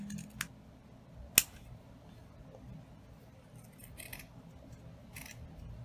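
Scissors snipping through the tail ends of a corduroy velvet ribbon, cutting them at an inward angle: four separate snips, the sharpest a crisp click about one and a half seconds in.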